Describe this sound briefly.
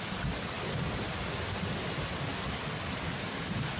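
Steady rain falling.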